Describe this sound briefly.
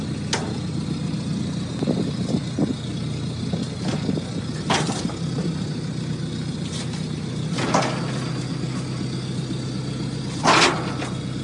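Sherp ATV's diesel engine running steadily at low revs as the vehicle creeps its big low-pressure tire over a plate of upright steel spikes, with a few sharp clicks and knocks scattered through.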